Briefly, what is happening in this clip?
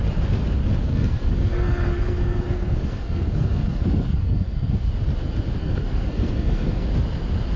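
Wind buffeting the microphone of a camera on a mountain bike riding fast down a grassy track: a steady, loud, low rush that goes on throughout, with the tyres rumbling over the ground underneath.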